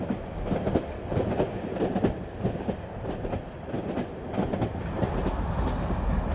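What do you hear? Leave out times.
A clattering, rumbling noise that swells.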